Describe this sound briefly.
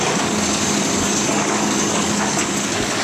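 Mobile waste shredder, screen and conveyor picking line running together on diesel power: a steady engine drone under constant rattling and clattering of wood and demolition debris.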